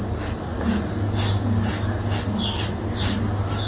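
Cotton swab rubbing back and forth over the cracked, varnished surface of an old painted canvas, lifting off the old varnish. It makes faint, scratchy strokes at about two a second.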